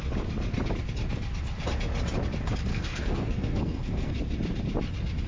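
Steady low rumble with a fast, even rattle, as of a boat's engine running, with wind buffeting the microphone.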